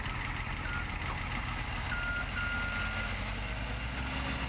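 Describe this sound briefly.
Diesel engine of a CAT skid steer running under load as it pulls a mud-stuck Ford F250 flatbed on a tow strap.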